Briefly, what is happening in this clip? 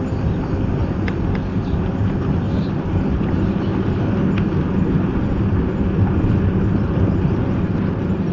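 Vehicle engine running steadily with road noise, a constant low hum that holds without any change in speed or pitch.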